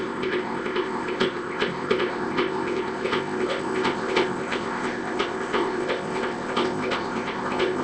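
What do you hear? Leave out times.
Knocks, clatter and pouring as ingredients are tipped from a plastic bowl into the stainless-steel bowl of a spiral dough mixer.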